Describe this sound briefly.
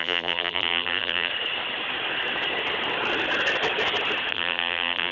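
Freight train of tank cars rolling past close by.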